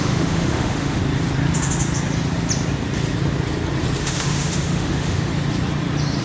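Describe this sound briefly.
Outdoor ambience.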